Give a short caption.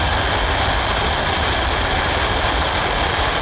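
Boeing 737-900ER's CFM56-7B turbofan engines at takeoff thrust.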